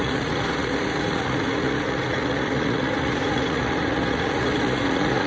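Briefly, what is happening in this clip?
New Holland 7630 tractor running with its articulated side mower (roçadeira) at work, a steady engine drone that grows gradually louder as the tractor approaches.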